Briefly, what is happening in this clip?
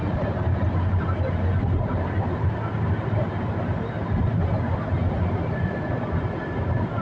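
Steady road and engine noise heard inside a moving car's cabin at highway speed.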